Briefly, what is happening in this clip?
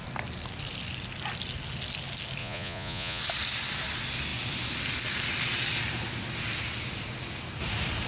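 Butter sizzling and foaming as it melts into hot oil in a frying pan over campfire coals.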